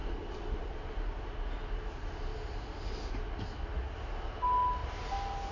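Steady low rumble of a train at a railway platform; about four and a half seconds in, a station public-address chime sounds two notes, the second lower, ahead of an announcement.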